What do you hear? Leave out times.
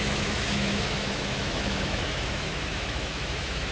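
Steady hiss of traffic on a rain-soaked road: tyres swishing on wet asphalt as a light truck and motorbikes pass.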